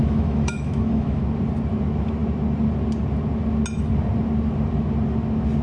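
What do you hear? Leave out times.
A steady low mechanical hum.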